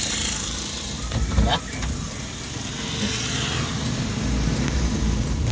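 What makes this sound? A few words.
car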